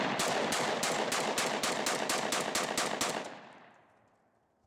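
Saiga 12 semi-automatic 12-gauge shotgun fired in a fast string, about four shots a second for some three and a half seconds. The last report fades away over the following second.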